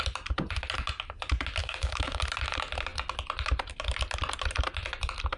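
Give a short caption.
Continuous fast typing on a GK61 mechanical keyboard fitted with lubed Gateron Optical Red linear switches: a rapid run of keystroke clacks, broken by a few brief pauses.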